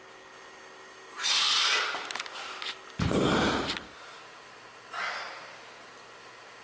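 A weightlifter breathing out hard in short bursts between dumbbell curl reps. About three and a half seconds in there is a loud rumble of camera handling lasting under a second as the camera is swung about.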